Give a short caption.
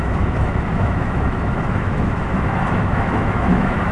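Steady rumbling running noise of a moving train heard from inside the carriage, with a few faint knocks from the wheels on the rails.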